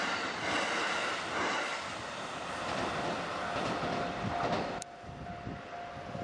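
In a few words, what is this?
train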